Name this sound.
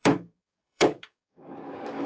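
magnetic balls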